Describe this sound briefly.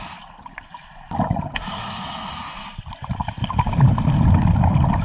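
Scuba breathing underwater: four short hissing breaths drawn through the regulator, with low rumbling exhaled bubbles between them. A muffled voice sounds a few times through the mouthpiece.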